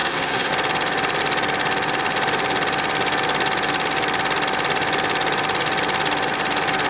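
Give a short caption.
Film projector running: a steady mechanical whirr with a constant mid-pitched hum.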